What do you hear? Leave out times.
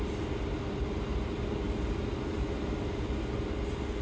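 Steady low rumble of a DB Class 628 diesel multiple unit under way, heard inside the passenger saloon: underfloor diesel engine and wheels on track, with a steady hum over it and a few faint ticks.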